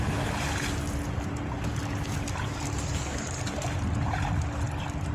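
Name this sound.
splash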